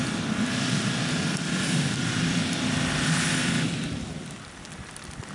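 Toyota Land Cruiser 80's engine held at steady high revs under load as the truck churns through deep mud, with a rushing hiss over it. About four seconds in, the engine note and the hiss fall away.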